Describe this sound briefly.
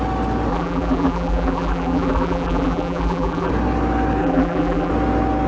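Farm tractor's diesel engine running steadily while the tractor drives across loose sand, heard loud and close from the driver's seat.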